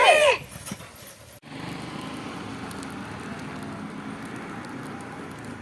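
Protesters' voices chanting loudly, ending abruptly under half a second in. After a short lull, steady outdoor background noise with faint light ticks.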